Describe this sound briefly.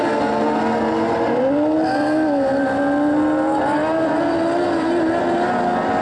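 A field of dwarf race cars with motorcycle engines racing on a dirt oval. Several engines run at once, each rising and falling in pitch as the cars lap.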